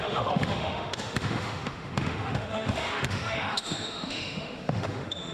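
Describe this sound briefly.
Basketball being dribbled and bounced on a hardwood court, with short sharp impacts throughout, mixed with players' voices calling out across the game, all echoing in a large gymnasium.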